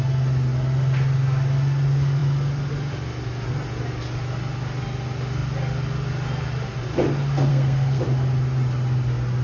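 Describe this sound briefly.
An engine running steadily.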